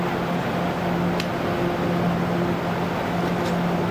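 Train pulling out of an underground platform into the tunnel: a steady mechanical drone with a constant low hum, and two faint clicks about two seconds apart.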